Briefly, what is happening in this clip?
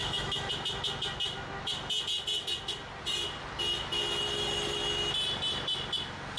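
Car horns honking from a passing line of cars: many rapid short toots.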